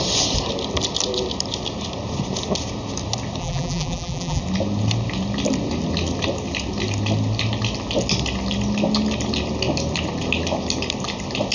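Schipperke puppies' claws clicking and pattering on a wooden floor as they play, with many short, irregular clicks.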